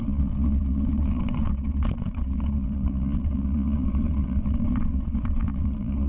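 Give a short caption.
Mountain bike rolling over a dirt trail, heard through a bike-mounted camera: a steady low rumble of wind on the microphone and tyres on dirt, with scattered clicks and rattles from bumps.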